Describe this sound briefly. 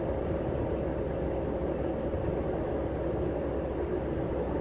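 Cabin of a New Flyer C40LF natural-gas transit bus under way: steady engine drone and road noise, with the rear axle gears whining in a steady tone.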